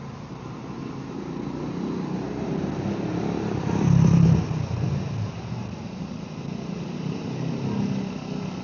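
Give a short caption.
Motorcycle engines passing along a street.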